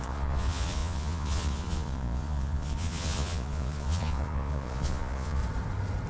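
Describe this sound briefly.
Wind buffeting the microphone as a steady low rumble, with clear plastic bags rustling and crinkling in several short bouts as they are handled.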